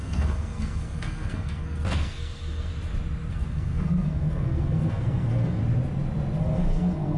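Cabin ride noise of a New Flyer E40LFR electric trolleybus in motion: a steady low rumble with light rattles and one sharp knock about one and a half seconds in. From about halfway a low hum comes up under the rumble.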